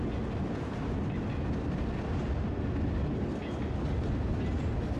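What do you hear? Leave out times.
Freight train passing with a continuous rumble and wheels clattering over rail joints, while a diesel locomotive's multi-note air horn sounds several times.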